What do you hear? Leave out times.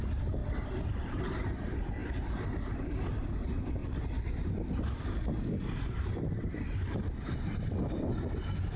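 Double-stack intermodal container train rolling past on well cars: a loud, steady rumble of steel wheels on the rails.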